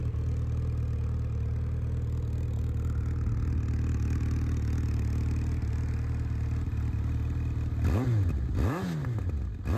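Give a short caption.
Yamaha XJR1300's air-cooled inline-four engine idling steadily through an SC Project exhaust can.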